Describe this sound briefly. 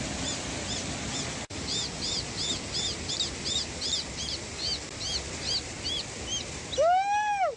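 Rushing water from a small waterfall and stream, steady throughout.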